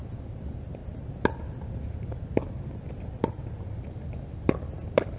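Pickleball paddles hitting the hard plastic ball in a rally: five sharp pocks, roughly a second apart, the last two closer together.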